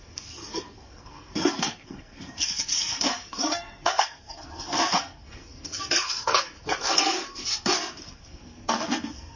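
Metal cooking pots and their lids clanking and clattering as they are handled and lifted from a stack: a run of knocks with brief metallic ringing from about one and a half seconds in until near the end.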